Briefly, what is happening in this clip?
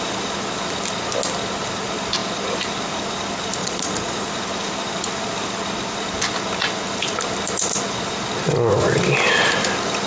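Plastic LEGO bricks clicking and rattling as pieces are picked out of a loose pile and handled.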